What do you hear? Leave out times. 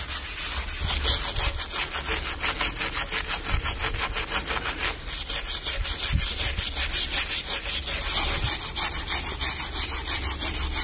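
Small wire brush scrubbing rust off a steel knife blade and handle in soapy foam, in rapid back-and-forth strokes.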